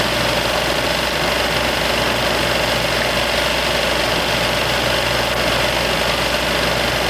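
Steady mechanical hum with a faint constant whine, unchanging throughout.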